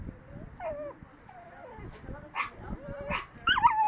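Dog whining: several short, high whines that rise and fall in pitch, the loudest near the end.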